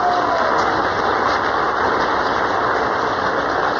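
Audience applauding, a steady, fairly faint patter of clapping.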